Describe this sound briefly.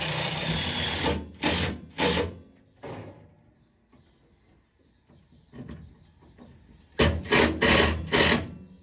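A power drill driving self-drilling sheet metal screws into a sheet-metal panel.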